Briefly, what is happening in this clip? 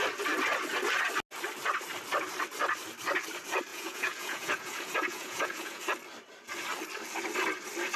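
Milk squirting from a cow's teats into a steel bucket during hand milking: a rapid, rhythmic hissing splash, one squirt per squeeze.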